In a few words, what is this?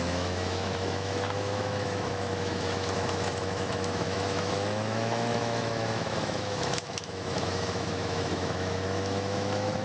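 truck engine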